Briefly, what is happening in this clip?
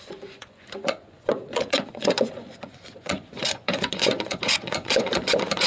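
Socket ratchet on an extension clicking in quick runs as it backs off the lower mounting nut of a clutch master cylinder. A few scattered ticks come first.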